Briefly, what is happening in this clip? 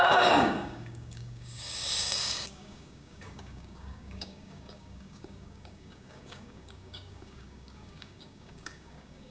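Close-up chewing of a big mouthful of soft lachha paratha and paneer curry.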